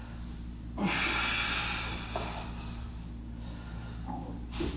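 A man breathing out hard through a T-spine rotation stretch. There is one long exhale starting about half a second in and lasting over a second, then a short breath about four seconds in, over a faint steady low hum.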